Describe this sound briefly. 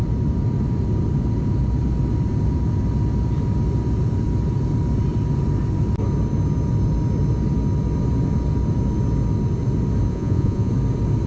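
Steady cabin noise of a Buddha Air turboprop airliner in flight.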